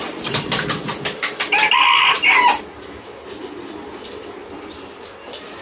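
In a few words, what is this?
chicken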